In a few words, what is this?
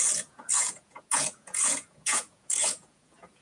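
ratchet wrench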